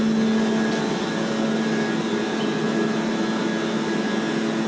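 Steady mechanical hum with a constant low tone, like a running motor, easing slightly in level toward the end.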